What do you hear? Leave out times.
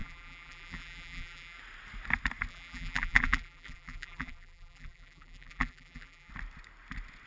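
Snowboard sliding and scraping over snow, a noisy hiss with frequent knocks and thumps as it rides over bumps, picked up by a body-mounted GoPro with wind on the microphone.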